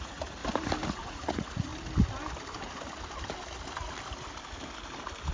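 Water trickling and running over rocks, a steady faint wash, with a few small clicks and faint distant voices about two seconds in.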